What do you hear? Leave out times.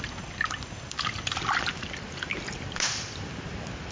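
Water sloshing and dripping in a metal pan as raw chicken wings are lifted and rubbed clean by hand, with two sharp clicks.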